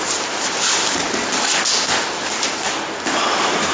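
Two grapplers shifting their bodies on a gym mat: irregular scuffs, taps and clothing rustle, busiest in the middle.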